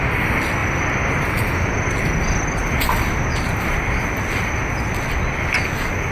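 Steady outdoor beach ambience: a constant hiss with a thin, high, steady insect drone over it. Two faint clicks, about two and a half and five and a half seconds in.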